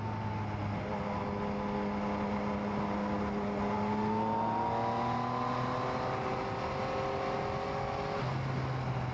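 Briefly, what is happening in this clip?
Yamaha MT-09 motorcycle's inline three-cylinder engine under way.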